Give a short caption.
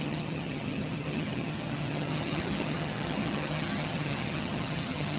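City street traffic: a steady rumble of engines and tyres on a wet road.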